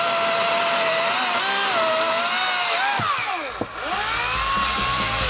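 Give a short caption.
EGO CS1605E 56-volt brushless cordless chainsaw cutting through a log, its motor and chain giving a steady high whine that wavers under load.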